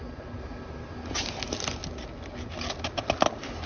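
A page of a hardcover picture book being turned by hand: faint paper rustling and crinkling with small ticks, starting about a second in and dying away just before the end.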